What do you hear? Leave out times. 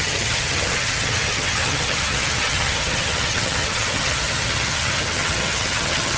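Water jets of a park fountain spraying and falling back into the pool: a steady splashing hiss much like rain.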